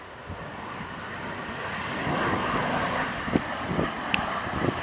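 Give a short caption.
Jet engines of a Caribbean Airlines Boeing 737-800 on final approach, a steady jet noise that grows louder as the airliner comes nearer. Gusts of wind buffet the microphone several times.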